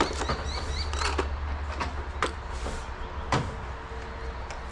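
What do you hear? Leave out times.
Small-engine garden power tool ticking over with a low hum and some clicking.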